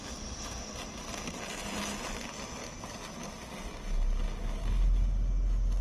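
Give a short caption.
Outdoor background hiss.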